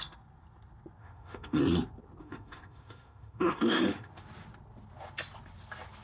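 A woman's two short wordless vocal outbursts, about one and a half and three and a half seconds in, the second louder, reacting to the burn of a very spicy seafood-boil sauce. Faint clicks of handling food and a cloth come in between.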